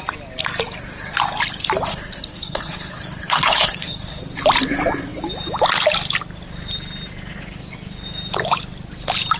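A hooked Nile tilapia splashing at the water's surface as it is pulled in, in short splashes at irregular intervals, with water sloshing in between.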